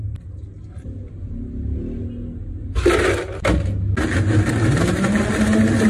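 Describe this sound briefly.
Countertop blender motor blending a chocolate chip frappe: a short pulse.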